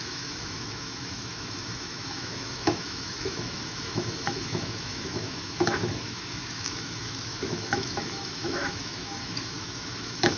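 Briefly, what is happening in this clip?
Food sizzling in hot oil in a cooking pan, with frequent clicks and scrapes of a utensil stirring against the pan.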